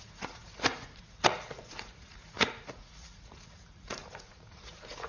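Irregular light knocks and taps of objects being handled and set down while tidying a room, the sharpest two about one and a half and two and a half seconds in.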